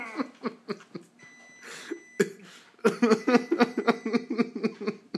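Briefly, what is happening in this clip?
Wordless reactions to the sourness of a lemon slice.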